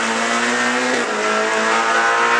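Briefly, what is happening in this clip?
Ford Escort RS Cosworth rally car accelerating hard, engine pitch climbing steadily.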